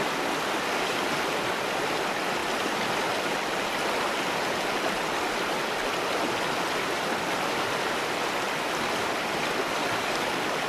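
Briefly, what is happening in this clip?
Shallow, fast mountain river rushing over a stony bed beside a rocky bank: a steady, even rush of water with no breaks.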